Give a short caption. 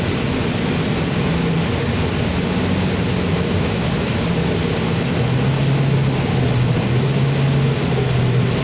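Cabin noise inside a New Flyer XD40 diesel city bus under way: a steady engine drone mixed with road noise.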